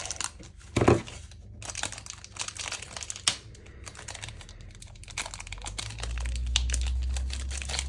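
Crinkling and tearing of a 2022 Select Footy Stars Prestige trading-card pack wrapper being torn open and crumpled, with irregular crackles and clicks of handling. A low rumble joins in during the last couple of seconds.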